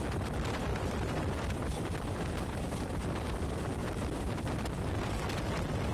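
Electric multiple-unit suburban train running at speed, a steady rumble of wheels on rail with wind rushing hard over the microphone at the open window. A second EMU runs close alongside on the next track.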